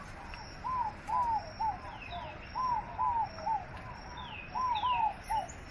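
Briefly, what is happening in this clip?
Birds calling over the steady rush of a rocky stream.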